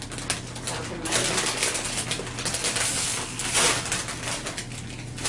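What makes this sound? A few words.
chip bag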